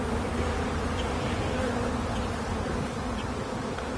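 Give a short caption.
Honeybees buzzing around an opened hive in a steady hum.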